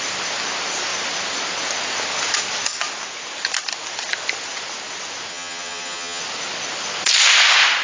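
A few sharp metallic clicks of a Winchester Model 67 single-shot .22 bolt-action rifle being worked, then a single rifle shot about six and a half seconds in. The shot's crack dies away over about a second and is followed by two more quick clicks.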